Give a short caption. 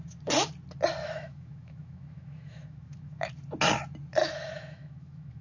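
A person sneezing several times in quick succession, set off by dust from dusting without a mask.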